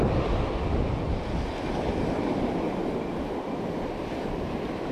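Rough surf washing onto a beach, with wind buffeting the microphone.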